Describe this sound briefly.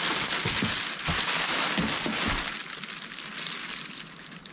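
A plastic bag rustling and crinkling as hands dig through it, with a few soft thumps of things being moved.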